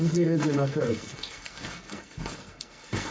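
Mostly speech: a voice talking, then a quieter pause with faint rustling and handling of plastic shopping bags, then talking again near the end.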